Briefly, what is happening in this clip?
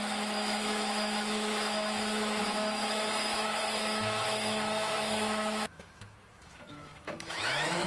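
Electric random orbital sander running on plywood.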